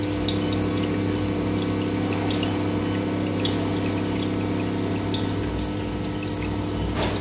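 Water trickling and dripping over a steady low hum.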